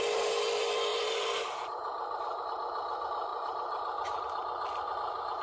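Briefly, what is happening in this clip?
Huina radio-controlled dump truck's electric motor and gearbox whining steadily as it drives over sand.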